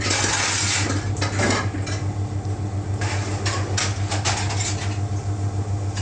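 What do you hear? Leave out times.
A metal spoon clinking and scraping against a bowl as paneer is stirred into thick tandoori sauce.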